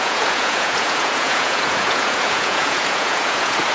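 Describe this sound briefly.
Fast, churning river current rushing through a narrow rock channel: a steady, even rush of water.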